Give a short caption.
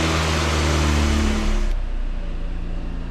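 An engine running and revving.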